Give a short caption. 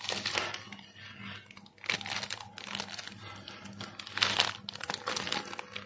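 Clear plastic packaging bags crinkling and rustling in irregular bursts as they are handled.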